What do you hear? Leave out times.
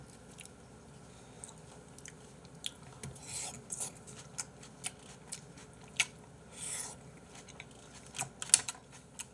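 Close-miked chewing and biting of cherry tomatoes, with irregular wet smacks and sharp clicks. There is an occasional scrape of a wooden skewer against a plastic food tray.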